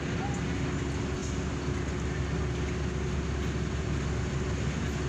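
Diesel engines of queued buses and trucks idling together: a steady low drone with a faint steady hum, starting abruptly and holding even throughout.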